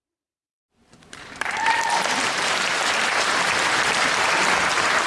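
Audience applauding: the clapping starts about half a second in, swells quickly, and then holds steady.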